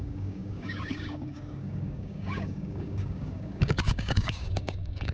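Steady low drone of a boat motor running, with a rapid run of sharp clicks or slaps starting about three and a half seconds in and lasting about a second and a half.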